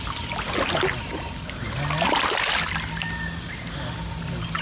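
Legs wading knee-deep through floodwater, sloshing and splashing with each stride; the loudest splash comes about two and a half seconds in.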